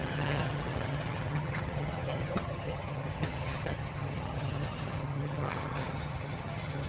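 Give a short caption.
Busy street and market background: a steady low rumble of traffic with motorcycles, and people talking around.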